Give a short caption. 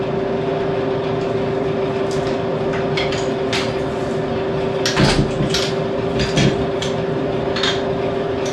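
Steel chain being handled, its links clinking and rattling in scattered clicks.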